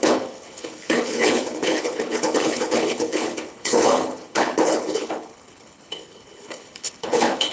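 Metal ladle stirring and scraping frying mushroom masala in a metal cooking pot, in irregular strokes with a sizzle underneath, quieter for a stretch past the middle.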